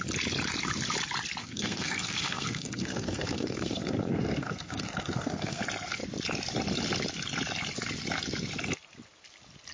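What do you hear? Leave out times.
Water running from a hose pipe into an aluminium pot while rice is swished and rubbed by hand in it: rice being washed.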